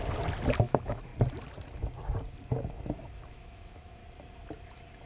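Pond water splashing and sloshing around a landing net as a large fish is worked into it, with irregular splashes and knocks over the first three seconds, then quieter.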